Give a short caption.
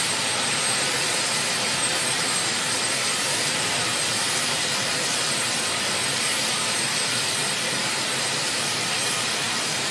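Steady jet-aircraft noise.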